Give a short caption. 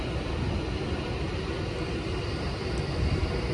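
Avanti West Coast Class 390 Pendolino electric train pulling out, with a steady rumble of wheels on rail and a motor hum that rises slightly in pitch as it gathers speed.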